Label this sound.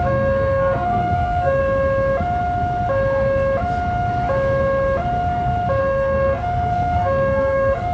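level crossing alarm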